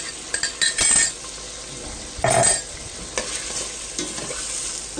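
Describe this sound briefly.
Beef and sauce sizzling in a steel pot as an annatto and kare-kare mix is scraped in from a jar and stirred with a metal spoon.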